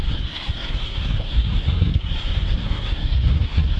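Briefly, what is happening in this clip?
Wind buffeting the microphone, a heavy gusty rumble, over a steady high-pitched hiss.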